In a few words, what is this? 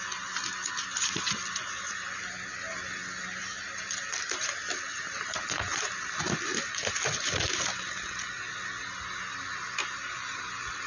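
paper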